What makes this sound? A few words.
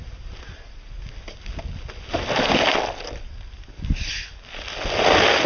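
concrete mixing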